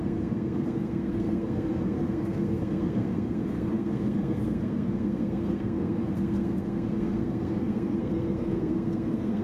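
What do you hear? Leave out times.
Airbus A319 cabin noise from a seat over the wing on final approach: a steady drone of jet engines and rushing air with a constant hum.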